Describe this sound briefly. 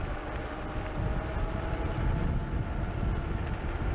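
Electric scooter ride with heavy wind noise on the microphone and tyre rumble.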